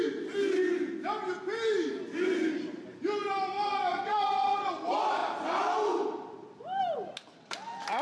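A group of voices shouting together in a chant: short rising-and-falling shouts, with one longer held call in the middle.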